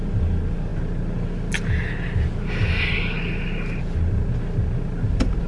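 Car running at idle: a steady low rumble and hum, with two light clicks.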